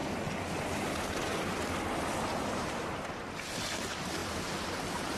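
Storm surf: heavy waves breaking and washing in a steady rush, with a few sharper crashes about half a second in and again past the middle.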